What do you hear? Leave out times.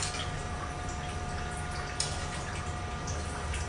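Wet stirring of glass noodles in simmering broth with a slotted metal spatula.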